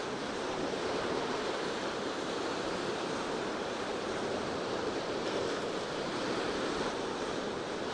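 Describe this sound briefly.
Steady rushing of sea waves washing onto the shore, with wind.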